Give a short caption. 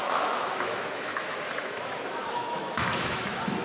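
Table tennis hall ambience: scattered sharp clicks of balls being hit and bouncing on tables nearby, with voices talking in the background and occasional short high squeaks.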